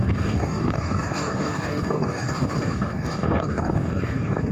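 Steady vehicle engine noise from riding along a road, mixed with wind buffeting the microphone.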